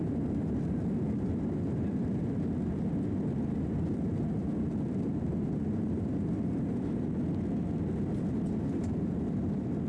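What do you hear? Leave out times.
Jet airliner climbing out after takeoff, heard from inside the passenger cabin: a steady, even low rumble of engines and airflow with no breaks.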